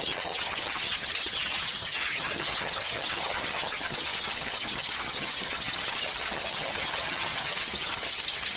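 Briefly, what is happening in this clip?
Acousmatic electroacoustic composition: a dense, steady wash of crackling, hissing noise, brightest in the high end, like heavy rain or static. Faint, softer swells rise and fall underneath it now and then.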